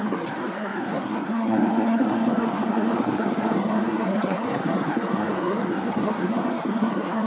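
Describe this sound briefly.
Steady road noise of a car driving at highway speed, heard from inside the cabin.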